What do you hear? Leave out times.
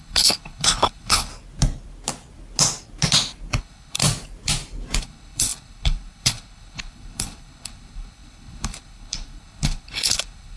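LEGO Technic plastic pieces clicking as they are snapped together by hand, with pins pressed into beams and a panel.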